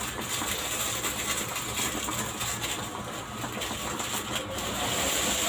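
Small plastic sachet rustling and crinkling as it is torn open by hand, with a few faint clicks over a steady low hum.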